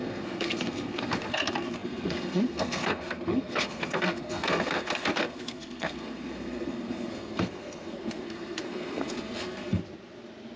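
Kitchen handling sounds: a spatula scraping and tapping a stainless pot, with dishes and utensils clinking in a quick run of knocks during the first half, then a few single clicks. A steady low hum runs underneath.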